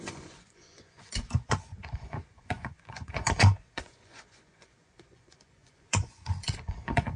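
Irregular clicks and knocks as the metal wire binding and pages of a wire-bound journal are worked in a Zutter wire-binding machine while the wires are squeezed shut. The loudest knock comes about three and a half seconds in, then there is a pause of a couple of seconds before the clicking starts again.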